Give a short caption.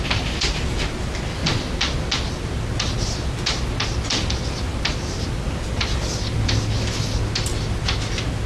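Chalk tapping and scraping on a chalkboard as equations are written.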